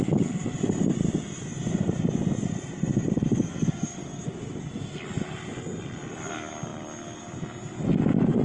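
Radio-controlled helicopter flying aerobatics at a distance, its rotor and motor sound faintly rising and falling in pitch as it swings around. Gusty wind buffets the microphone at the start and again near the end, louder than the helicopter.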